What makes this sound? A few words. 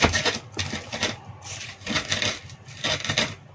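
mortar and pestle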